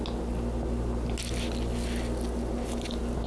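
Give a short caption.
Close-up mouth sounds of someone eating: quiet chewing with a few short crunchy bites and clicks.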